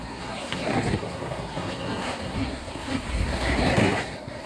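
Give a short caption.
Skis sliding and scraping over snow, with wind rushing over the microphone.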